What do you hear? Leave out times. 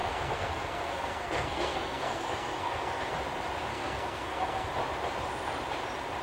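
A container freight train running past on the tracks, its wheels clattering over the rail joints, the sound slowly fading as it moves away.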